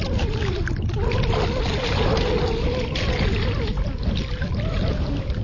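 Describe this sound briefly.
Water sloshing and splashing, with a low wind rumble on the microphone and a hum that wavers up and down in pitch.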